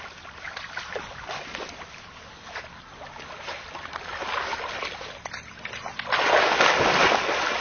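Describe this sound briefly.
Pond water sloshing and splashing as Labrador puppies and an adult Labrador swim, with three louder spells of splashing.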